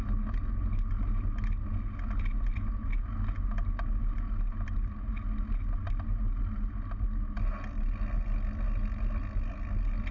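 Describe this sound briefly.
Steady wind buffeting and road rumble on a bicycle-mounted camera's microphone while riding, with car traffic in the next lanes.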